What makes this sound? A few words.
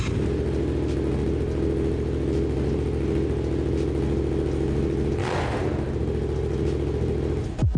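motorcycle engine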